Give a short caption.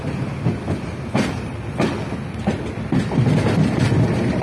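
Indian Railways passenger coach running along the track, its wheels clattering irregularly over rail joints and points under a steady rumble and rush of air, heard from the open coach doorway.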